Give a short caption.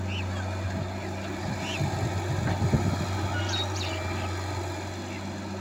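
Wheeled excavator's diesel engine running with a steady low drone while it digs and loads sand.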